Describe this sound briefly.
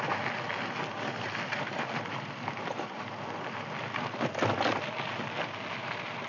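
Tyres of an electric mountain bike rolling over a rough dirt and gravel road, a steady crunching rush. A few sharp knocks sound through it.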